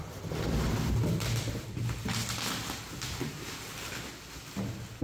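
Rustling with scattered clicks and knocks of hands handling a box and its packing while unpacking a motorcycle top box.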